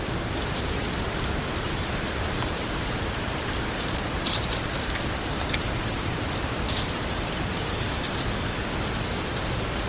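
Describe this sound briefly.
Sandhill cranes foraging in dry leaf litter: faint, scattered ticks and rustles from bills and feet in the leaves over a steady hiss.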